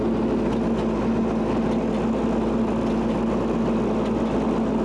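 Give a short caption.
MTZ-952 tractor's diesel engine running steadily as it pulls a potato planter across the field.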